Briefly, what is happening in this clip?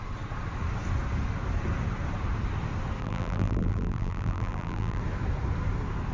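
Steady, rumbling wind noise buffeting the microphone.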